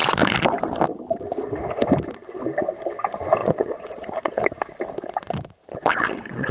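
Swimming-pool water splashing around the microphone at the surface, then, about a second in, the sound goes muffled as the microphone goes underwater: gurgling and bubbling with scattered small knocks. Near the end a couple of brief splashes break through.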